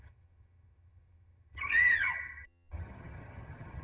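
A single short cat meow, its pitch rising then falling, about two seconds in. After it, a steady low background rumble begins near the end.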